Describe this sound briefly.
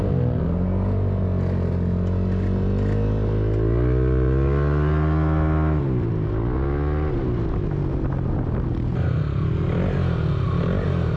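Yamaha NMAX 155 scooter engine on a test run: revving up and down while standing.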